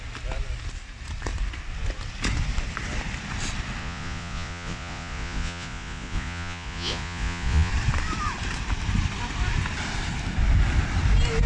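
Wind rumbling on a phone's microphone during a walk, with scattered footsteps on a gritty path and faint voices of people nearby.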